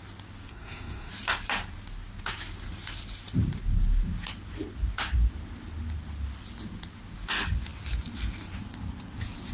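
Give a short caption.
Knitting needles clicking faintly against each other now and then, with soft yarn rubbing, as knit stitches are worked. There are a few sharper clicks.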